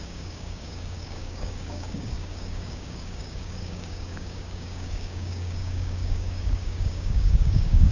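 Insects chirring steadily in the background, a faint high chirp repeating evenly over a thin high whine. A low rumble builds over the last few seconds and becomes the loudest sound.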